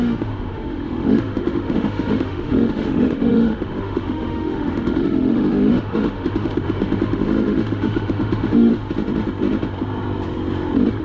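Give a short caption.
Off-road motorcycle engine running while riding a rough trail, the throttle rising and falling constantly, with frequent clattering knocks from the bike over the ground.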